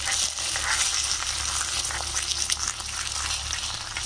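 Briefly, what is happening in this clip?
Eggs sizzling in hot oil on a cast-iron griddle over a wood fire, a steady frying hiss that swells as a raw egg is cracked onto it, with a few small ticks and spits.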